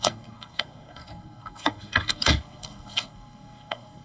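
Tarot cards being handled and shuffled: a scatter of sharp clicks and snaps at uneven intervals, the loudest about two and a half seconds in.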